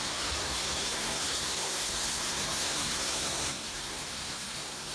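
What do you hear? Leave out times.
Water of a waterfall and its creek cascading over rock ledges: a steady rushing that jumps in loudness and tone at each change of shot.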